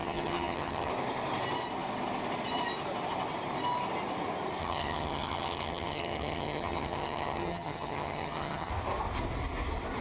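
Mine-train roller coaster cars of Big Thunder Mountain Railroad running along the track with a steady rattling clatter of wheels and cars, with faint squealing. A deep rumble joins about seven and a half seconds in.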